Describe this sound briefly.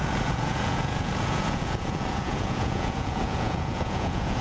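Motorcycle engine running at steady road speed, its pitch drifting gently up and down, under a constant rush of wind and road noise from riding on a wet road.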